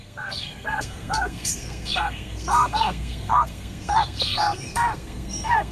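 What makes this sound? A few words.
quail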